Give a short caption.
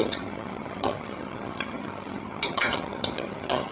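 Irregular metallic clinks, taps and scrapes of a hand tool working on the metal fittings of a wall-mounted mixer tap.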